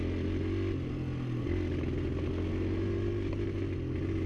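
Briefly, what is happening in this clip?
1984 Suzuki DR100's small single-cylinder four-stroke engine running under way.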